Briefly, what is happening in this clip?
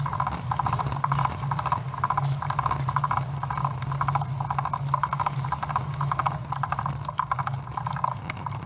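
A road bike rolling downhill, heard through its handlebar-mounted camera.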